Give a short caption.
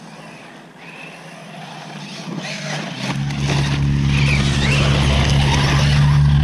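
Arrma Talion 6S RC truck running hard over rough dirt, its brushless motor whining up and down as the tyres scrabble.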